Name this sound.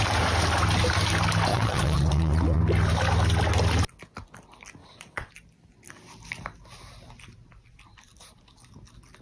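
dog chewing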